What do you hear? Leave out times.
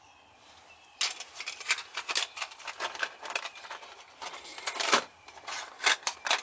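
Small brass faucet seats clinking and rattling in a metal parts case as gloved fingers rummage through them. The clicks come in quick bursts.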